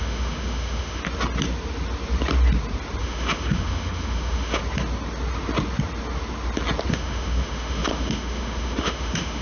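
Wooden lace bobbins clicking against one another as pairs are crossed and twisted on a bobbin-lace pillow: irregular sharp clicks, about one or two a second, over a low steady hum.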